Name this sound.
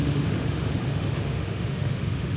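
ambient noise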